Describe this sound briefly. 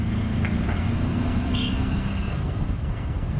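Motorcycle engine running steadily while being ridden.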